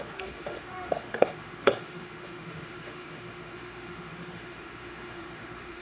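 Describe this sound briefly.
A wooden spoon stirring garlic frying in oil in a metal pot: quick light knocks and scrapes of the spoon against the pot over a steady low sizzle.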